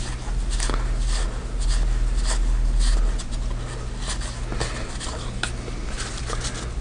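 Stack of 1987 Topps baseball cards thumbed through by hand: irregular soft flicks and snaps of cardboard as the cards slide past one another, over a steady low hum.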